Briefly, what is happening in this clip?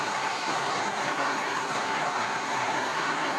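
An engine running steadily at idle, with no change in speed or load.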